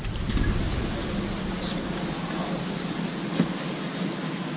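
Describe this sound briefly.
A steady, high-pitched chorus of late-summer insects from the riverbank trees, with a few faint clicks and knocks scattered through it.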